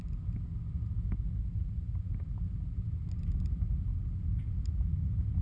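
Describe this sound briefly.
Car driving, heard from inside the cabin.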